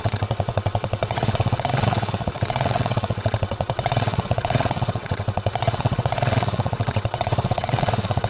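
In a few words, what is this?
scooter exhaust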